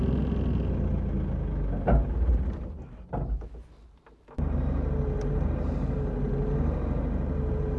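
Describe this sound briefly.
Bobcat E50 compact excavator's diesel engine running steadily, with a whine from the hydraulics that wavers up and down as the arm moves and the X-Change coupler releases the bucket.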